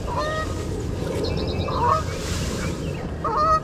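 Geese honking, a few separate calls spaced over the seconds, over a steady low rumble.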